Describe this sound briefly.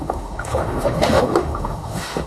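Stand-up paddleboard being paddled through thin river ice.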